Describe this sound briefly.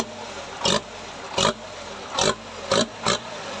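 Truck engine idling through a modified used exhaust that gives a deep, growling 'ngorok' (snoring) note.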